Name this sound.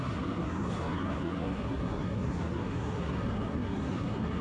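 metro train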